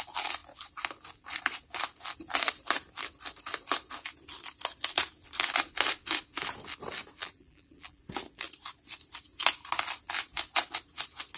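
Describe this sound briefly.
Lump charcoal being bitten and chewed close to the microphone: dense, irregular crunching and snapping, with a few brief pauses.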